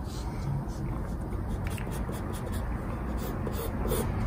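Soft 6B graphite pencil scratching on drawing paper in a run of quick, repeated shading strokes.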